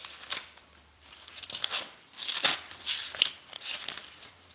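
Paper rustling in short, irregular swishes as the pages of a Bible are leafed through to find a passage.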